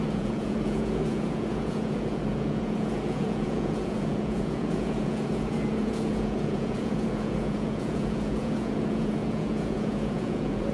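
A steady machine hum with one constant low tone over a background hiss, unchanging throughout.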